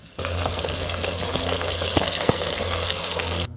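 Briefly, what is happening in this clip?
Whole bluegill deep-frying in hot oil in a pot.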